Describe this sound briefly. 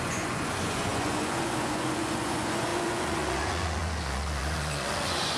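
John Deere 7710 tractors' six-cylinder diesel engines working as they push and pack chopped maize silage, the engine note rising and falling with the load.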